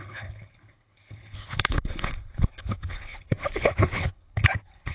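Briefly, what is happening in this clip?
Tricycle riding over a muddy, bumpy path, heard from a camera mounted low on the frame.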